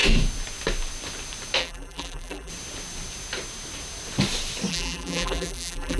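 MacBook Pro's aluminium lid shut with a thud about a third of a second in, followed by a few light clicks and taps. Near the end, a cluster of knocks and handling noise as the laptop is turned over on the table.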